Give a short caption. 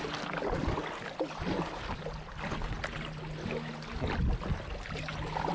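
Canoe being paddled: paddle strokes splashing in the water, with scattered knocks and clicks against the hull. Low steady tones sound underneath.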